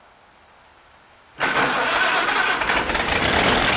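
1956 Farmall Cub's four-cylinder flathead engine starting from cold: it catches suddenly about one and a half seconds in and keeps running.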